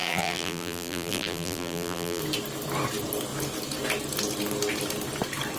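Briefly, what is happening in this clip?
Bathtub tap running, a thin stream of water pouring into the empty tub.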